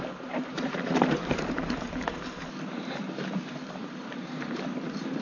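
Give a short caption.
Mountain bike riding over a dirt trail: a steady rolling noise from the tyres.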